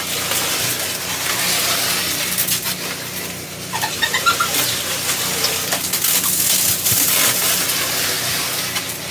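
Green plastic stretch wrap being pulled off the roll and wound around a car, crackling and squeaking as the film stretches, with a few sharper crackles between about five and a half and seven and a half seconds in.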